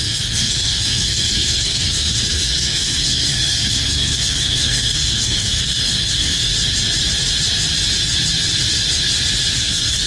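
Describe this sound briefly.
Cicadas singing in a steady, unbroken high-pitched chorus, over a low background rumble.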